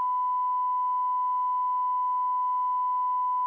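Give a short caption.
Steady 1 kHz line-up test tone, one unbroken pure pitch at constant level. It is the reference tone of a broadcast sound-check loop, sent to let the programme feed's audio levels be set.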